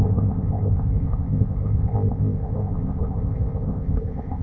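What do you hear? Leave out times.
Steady, muffled underwater rumble of a swimming pool, heard through an underwater camera's housing, with most of the sound low and little treble.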